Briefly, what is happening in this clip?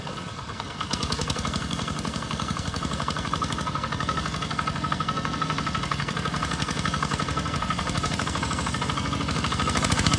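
Kubota two-wheel walking tractor's single-cylinder diesel engine chugging under load as it hauls a trailer of rice sacks through deep mud.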